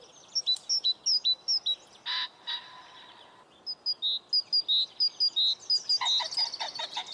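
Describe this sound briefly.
Birds chirping and singing.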